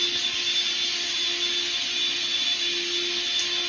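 Steady hiss with a faint, steady hum underneath, and a short click near the end.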